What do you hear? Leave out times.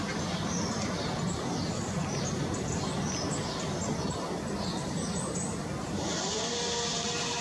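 Small garden songbirds chirping and twittering in quick short calls over a low steady background rumble.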